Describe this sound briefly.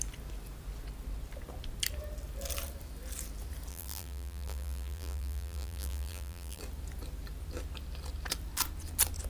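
Close-miked chewing and crunching of crispy fried chicken hawawshi, with sharp crisp bites scattered through the chewing.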